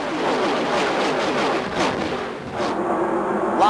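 A pack of unrestricted NASCAR stock cars passing at racing speed, many V8 engine notes overlapping, each falling in pitch as its car goes by. Near the end the engine sound settles into a steadier note.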